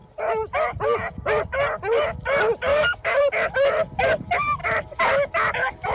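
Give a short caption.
A pack of beagles baying on the trail of a rabbit.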